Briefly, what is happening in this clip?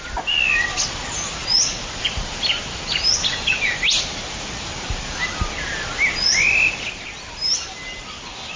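Outdoor ambience of several birds calling.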